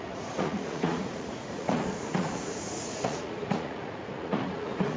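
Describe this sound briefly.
Osaka Municipal Subway 66 series electric train moving along the station platform, its wheels clacking over rail joints and points in a steady rhythm.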